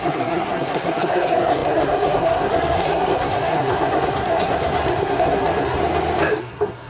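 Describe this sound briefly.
Baby Lock electric sewing machine running at a steady speed, stitching close to the edge of layered fabric.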